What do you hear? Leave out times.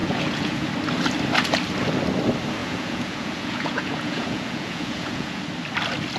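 Ocean surge washing into a rock pool, the water bubbling, with a few brief splashes and wind buffeting the microphone.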